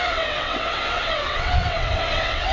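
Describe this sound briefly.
Wen variable-speed electric rotary polisher running with a wool bonnet, buffing compound into oxidized fiberglass gelcoat. Its motor whine wavers slightly in pitch as it is worked over the hull.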